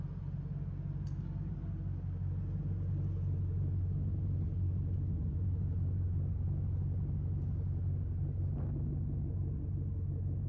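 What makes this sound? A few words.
car exhaust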